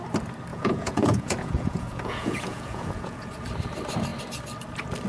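A few sharp knocks and clicks of handling on a small fishing boat at sea, the loudest a little over a second in, over a steady wash of wind and water.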